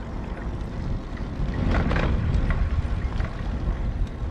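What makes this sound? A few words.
wind noise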